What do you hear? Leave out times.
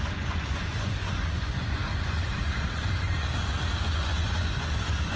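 Double-stack container train's well cars rolling past, a steady rumble of steel wheels on the rails.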